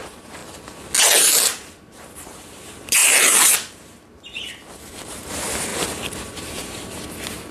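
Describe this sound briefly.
Scissors cutting fabric into long strips: a few scattered snips first.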